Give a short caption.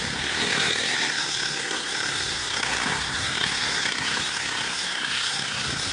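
DeWalt cordless reciprocating saw running with its blade plunged into lawn soil, sawing a narrow trench through the grass roots. A steady motor whine over the noise of the blade.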